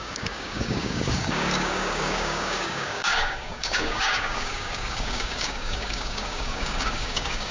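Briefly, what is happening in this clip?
Work-truck noises: scattered knocks and clicks of doors and gear.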